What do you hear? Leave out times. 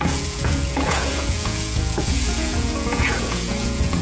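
Diced onion and scallions sizzling in oil in a nonstick frying pan as they are stirred with a wooden spoon.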